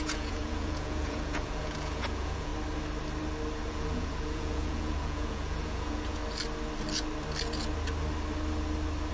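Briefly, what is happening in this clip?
Masonry trowels scraping and tapping as mortar is pressed into concrete-block joints: scattered short scrapes and clicks. Under them runs a steady mechanical hum.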